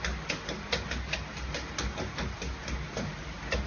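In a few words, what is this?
clicking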